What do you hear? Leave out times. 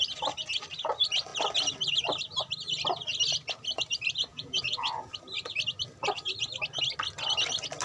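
A brood of chicks peeping continuously in high, rapid chirps, with scattered sharp taps of beaks pecking at feed in a plastic tray.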